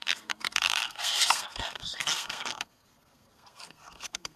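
Close rustling and scraping with sharp clicks for most of the first three seconds, then quieter with a few more clicks near the end.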